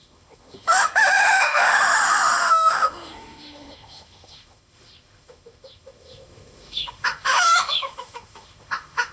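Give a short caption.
A flock of chickens.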